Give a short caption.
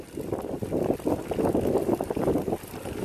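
Wind buffeting the microphone of a moving recumbent cycle.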